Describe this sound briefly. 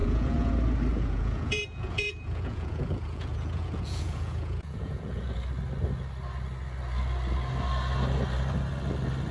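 Small crawler bulldozer's diesel engine running as the dozer pushes soil.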